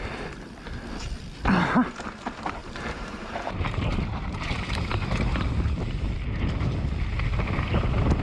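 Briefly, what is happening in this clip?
Wind buffeting the microphone of a camera mounted on a Radon Jab enduro mountain bike riding down a dirt trail, with tyre noise and rattles from the bike over bumps.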